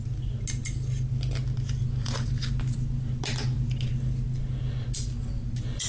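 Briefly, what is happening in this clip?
Scattered small clicks and snips as a folding pocket knife cuts the string of a paper hang tag off a watch's leather strap, with light handling of the tag, over a steady low hum.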